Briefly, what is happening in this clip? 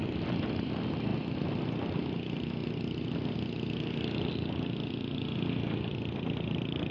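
Vehicle engine running steadily on the move, with wind rushing over the microphone and gusting irregularly.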